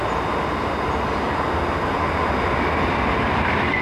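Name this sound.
diesel locomotive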